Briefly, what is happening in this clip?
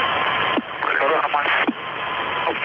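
Soyuz air-to-ground radio link.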